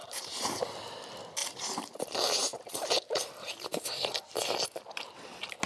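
Spaghetti being slurped up from a plate and chewed, close to the microphone, in a run of irregular wet sucking bursts with small clicks.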